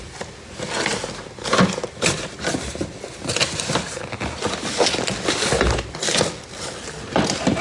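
Rummaging through a cluttered drawer: scattered light clicks, knocks and rustles of small objects being pushed aside, about one every second or so.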